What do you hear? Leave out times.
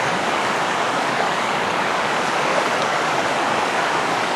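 Mountain waterfall cascading down a rock face, a steady rush of falling water.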